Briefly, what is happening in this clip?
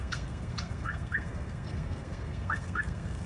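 A flock of helmeted guineafowl giving short, sharp rising chirps, dozens of them at irregular intervals, some louder than others, over a steady low rumble.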